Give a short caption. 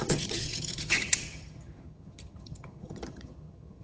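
Plastic wrapping being torn and peeled off a Mini Brands capsule ball by hand.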